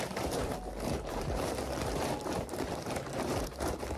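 Grey plastic poly mailer bag crinkling and crackling as it is pulled and torn open by hand, a dense run of rustles and sharp crackles.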